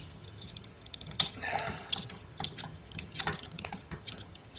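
Irregular light plastic clicks and taps as the cannon accessory of a Takara Masterpiece MP-36 Megatron figure is handled and pushed against the figure's forearm mount, with one sharper click about one and a half seconds in. The cannon is not seating easily.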